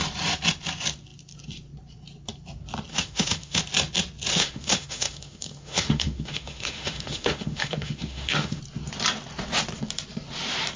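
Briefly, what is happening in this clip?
A cardboard shipping box being opened: packing tape torn off and cardboard flaps handled and pulled open. It comes in bursts of scratchy rustling with many sharp clicks and scrapes, over a faint steady hum.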